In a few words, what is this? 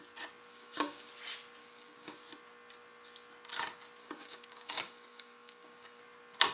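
drill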